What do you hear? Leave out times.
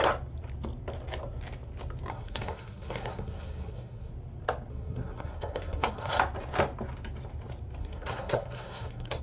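A cardboard Panini Select Football Mega Box being handled and opened by hand: a run of irregular taps, scrapes and crinkles from the box flaps and the foil card packs inside, over a steady low hum.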